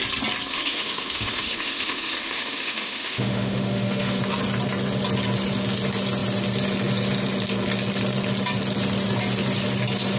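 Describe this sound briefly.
Pig feet sizzling as they fry in a stainless steel pot with chopped garlic and onion, with scrapes and clicks as they are turned by hand.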